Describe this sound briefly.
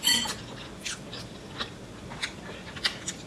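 Person eating instant ramen noodles.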